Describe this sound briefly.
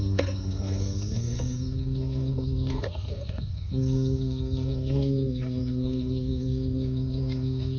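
A low hummed drone, like an engine imitation, held in long stretches with short breath-like pauses.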